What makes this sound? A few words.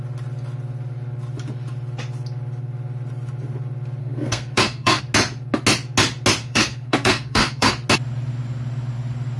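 hammer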